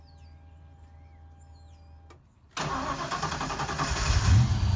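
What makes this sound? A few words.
car engine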